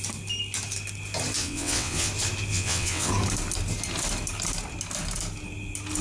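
Car doors of a 1989 KONE traction scenic elevator sliding shut, with clicks and knocks from the car's button panel and door equipment over a steady low hum. A steady mid-pitched tone sets in near the end.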